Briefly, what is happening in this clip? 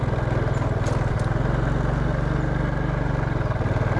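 Small motorcycle engine running steadily on the move, mixed with wind and road noise; the engine note shifts a couple of times as the speed changes.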